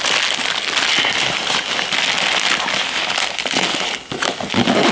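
Plastic packaging and a nylon sling pack's pouch rustling and crinkling as first-aid supplies are handled and stuffed back in, with scattered small clicks and taps.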